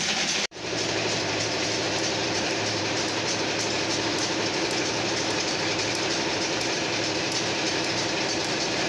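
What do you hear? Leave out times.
Brush-tufting machines running with a rapid, steady mechanical clatter.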